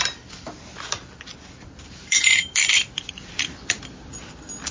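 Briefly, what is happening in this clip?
Small metal parts of an Abu Garcia Ambassadeur 5500 DA baitcasting reel clinking and clicking as they are handled and set down during cleaning, many short sharp strikes at irregular intervals.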